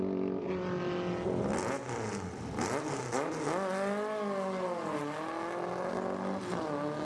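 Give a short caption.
Drag-racing street cars' engines revving hard and accelerating down the strip. The pitch climbs again and again with sharp dips, like quick gear changes, in two similar runs.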